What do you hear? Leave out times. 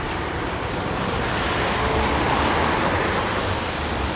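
Street traffic noise.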